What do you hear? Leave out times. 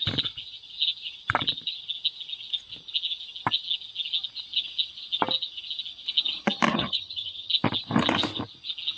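A chorus of frogs and insects making a steady high trilling, with scattered knocks and clicks of things being handled.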